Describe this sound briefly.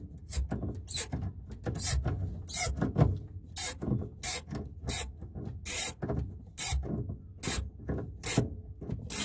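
Tongue-and-groove pliers tightening a threaded fitting nut on a water heater's check-valve line.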